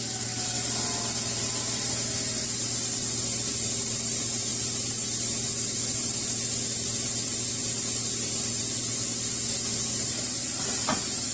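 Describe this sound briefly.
Kitamura Mycenter 1 vertical machining center running, with a steady high hiss.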